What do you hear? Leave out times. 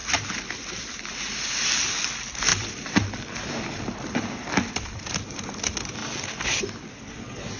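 Sponges squeezed and kneaded by gloved hands in thick, foamy white cleaning paste: wet squelching and crackling foam.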